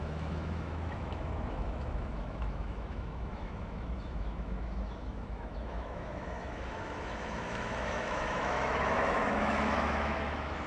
Berlin: Vermessungspunkt Friedelstraße / Maybachufer - Klangvermessung Kreuzkölln ::: 10.06.2011 ::: 18:59
10 June 2011, 18:59